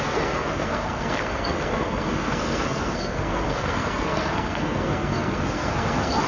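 Steady outdoor wind and water noise, with wind buffeting the microphone. A faint, short high chirp repeats about once a second from about one and a half seconds in.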